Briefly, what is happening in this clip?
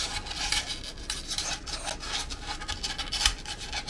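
A toy poodle licking and snuffling at food on small ceramic plates.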